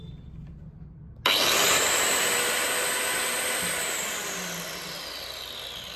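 Xtra Power XPT 449 4-inch electric circular saw switched on about a second in and spinning free with no load, a loud high whine. After a couple of seconds it is let go and winds down, the whine falling steadily in pitch and fading.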